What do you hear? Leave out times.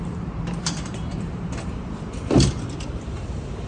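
Steady low rumble of nearby road traffic.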